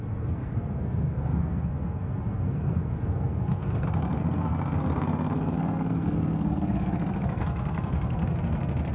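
Vehicle engines in traffic running with a steady rumble. About halfway through, one engine's pitch rises and falls as it speeds up or passes.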